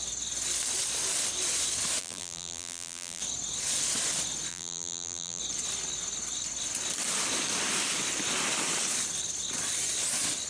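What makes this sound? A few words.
insects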